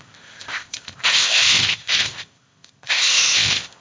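Cordless drill running bolts into an engine's side cover, in three short bursts with a whining motor.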